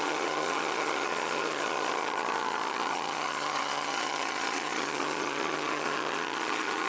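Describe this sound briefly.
Predator 212cc, 6.5 hp single-cylinder four-stroke engine running steadily on a log splitter.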